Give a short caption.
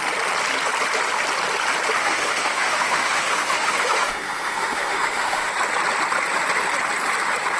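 Waterfall pouring into a pool: a loud, steady rush of falling and splashing water.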